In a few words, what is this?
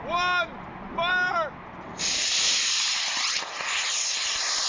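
model rocket motor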